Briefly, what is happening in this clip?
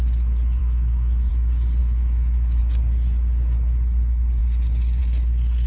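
Scissors snipping notches into the seam allowance of a stitched fabric piece: a string of short, irregularly spaced snips. A steady low hum runs underneath.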